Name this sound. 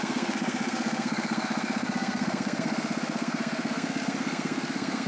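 tractor engine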